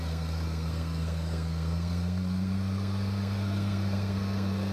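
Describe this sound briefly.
Komatsu D51EX crawler dozer's diesel engine running steadily as it backs up, its reverse alarm beeping at a steady pace and growing fainter.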